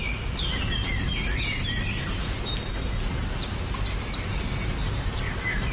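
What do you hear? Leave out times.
Small birds chirping in scattered bursts of short high twitters over a steady low rumble of background noise.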